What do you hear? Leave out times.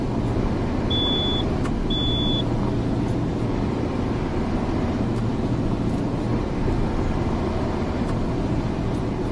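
Steady engine and road noise inside a truck cab cruising on the expressway.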